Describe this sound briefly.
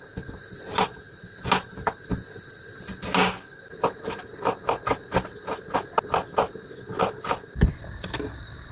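Kitchen knife slicing shallots on a cutting board.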